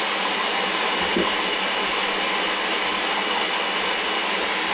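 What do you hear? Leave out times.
Hoover Dynamic front-loading washing machine drum turning a sudsy load of laundry, its motor giving a steady whirr with a faint whine.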